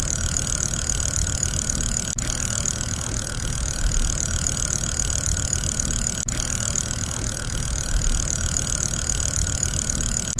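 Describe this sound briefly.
Fidget spinner whirring steadily on its bearing, a continuous hiss-like hum that swells gently in loudness.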